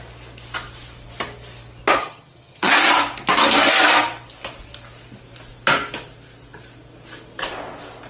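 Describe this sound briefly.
Steel trowel scraping and spreading tile-adhesive mortar into a gap in a terracotta tile floor, in repeated short scraping strokes at irregular intervals.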